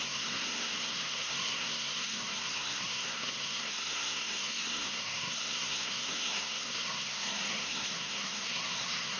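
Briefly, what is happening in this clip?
Small gasoline engine of a portable cement mixer running steadily, turning the drum as it mixes a batch of concrete.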